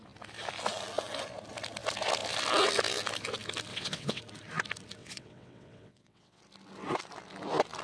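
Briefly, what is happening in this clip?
Plastic-wrapped hard candies crackling and crunching as they are crushed, their wrappers crinkling.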